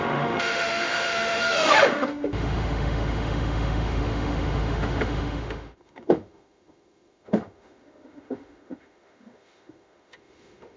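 A small electric motor whines over a steady rushing noise and winds down to a stop about one and a half seconds in. The rushing noise cuts off suddenly about five and a half seconds in, followed by a few scattered knocks and clicks.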